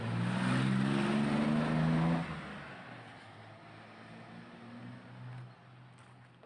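Motor vehicle engine revving up, its pitch climbing, loudest from about one to nearly two and a half seconds in, then falling away quickly. A fainter engine note is heard again around four and a half to five and a half seconds in.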